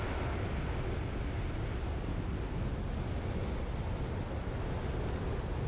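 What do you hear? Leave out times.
Wind rushing over the microphone and tyre and road noise from a car driving along a city street.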